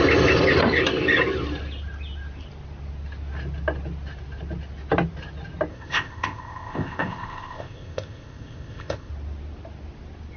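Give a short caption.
Turning tool cutting a wooden handle spinning on a wood lathe.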